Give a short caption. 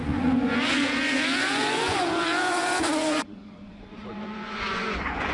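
Rally car engines at full throttle on a gravel stage.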